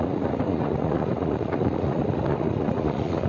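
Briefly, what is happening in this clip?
Steady rushing noise of wind buffeting the microphone, mixed with tyre and road noise from a vehicle moving quickly over asphalt.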